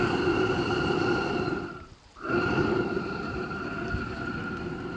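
Homemade propane burner firing into a small forge: a steady rushing roar with a whistling tone. It cuts out briefly about two seconds in, then comes back.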